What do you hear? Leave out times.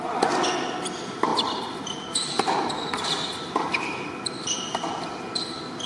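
Tennis rally on an indoor hard court.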